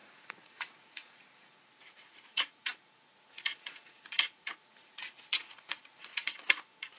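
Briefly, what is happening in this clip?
Irregular light clicks and taps, a few sharper than the rest, from a cat fiddling at a puzzle-box cat toy with flap-covered holes.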